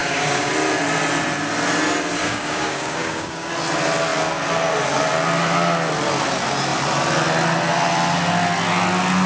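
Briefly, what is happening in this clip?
Engines of radio-controlled 3D aerobatic model airplanes running at varying throttle, their propeller whine rising and falling in pitch over and over as the planes manoeuvre and hang on their propellers. At times several engine tones overlap.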